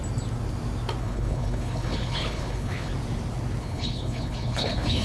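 Small birds chirping faintly, short high chirps here and there that come thicker near the end, over a steady low hum.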